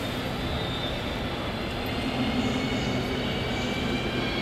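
ODEG double-deck electric regional train at a station platform: a steady rumble with high, thin electric whining tones from its traction equipment, one coming in just after the start and another about three seconds in.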